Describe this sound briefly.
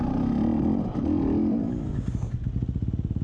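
Dirt bike engine revving up and down repeatedly.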